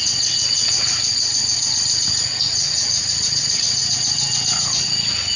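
Steady high-pitched insect shrilling, pulsing rapidly at about ten beats a second through the first half.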